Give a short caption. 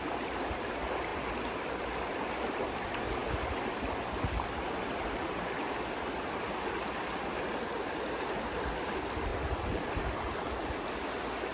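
Steady rush of a flowing stream, with a few sharp clicks from a knife on a wooden cutting board.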